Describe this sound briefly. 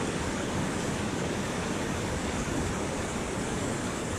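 Whitewater rapids rushing around an inflatable raft: a steady, loud rush of water.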